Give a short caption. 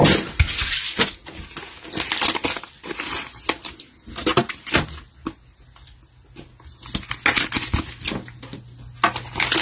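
A cellophane-wrapped trading-card cello pack being torn open and crinkled by hand. Light scattered rustles and clicks come first.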